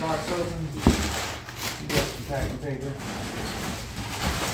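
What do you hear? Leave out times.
Cardboard shipping box being pulled open by hand, its flaps scraping and tearing, with a few sharp knocks.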